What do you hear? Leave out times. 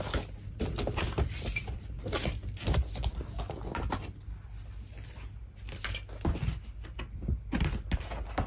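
Paper inner sleeve and cardboard record jacket being handled: intermittent rustling and sliding, with a few sharp taps.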